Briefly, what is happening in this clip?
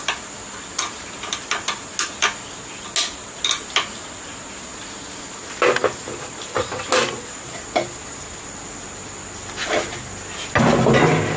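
Scattered metal clanks, taps and knocks as a petrol generator's engine-alternator unit and its steel tube frame are handled and bolted together, with a few clusters of quicker clatter.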